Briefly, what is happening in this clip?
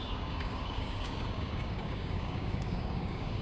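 Busy street traffic: the engines of passing vehicles running in a steady, dense rumble.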